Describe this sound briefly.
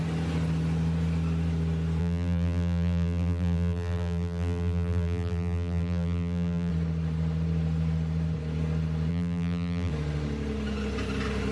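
BMW M30B35 3.5-litre straight-six on individual throttle bodies, running loudly through its exhaust as the E28 pulls away slowly under its own power. The engine speed dips and recovers several times.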